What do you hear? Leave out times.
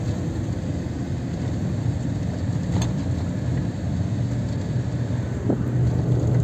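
Car driving over a dirt desert track, heard from inside the cabin: a steady low rumble of engine and tyres, with occasional short knocks from bumps.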